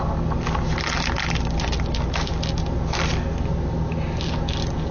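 Small wax seal beads clicking and rattling as they are picked through by hand and dropped into a metal wax melting spoon. A quick flurry of clicks comes about one to three seconds in, then a few scattered fainter ones.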